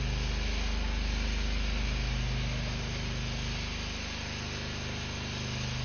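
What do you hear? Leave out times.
Electric sheep shears running continuously through a sheep's fleece: a steady motor hum with the cutter's buzz, wavering slightly in pitch and level.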